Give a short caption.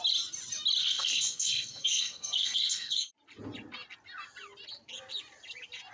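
Budgerigars chirping and chattering rapidly in high-pitched calls.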